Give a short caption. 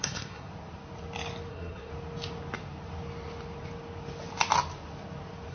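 A person biting and chewing an ice cream waffle cone, the wafer crunching in sharp bursts.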